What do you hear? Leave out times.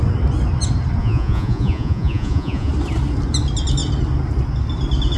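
Black-bellied whistling ducks calling to each other with high, squeaky whistles.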